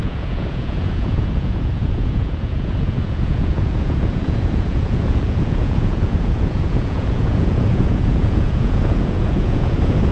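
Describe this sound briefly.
Wind from a paraglider's flight rushing over the camera microphone as a steady, low rumbling noise.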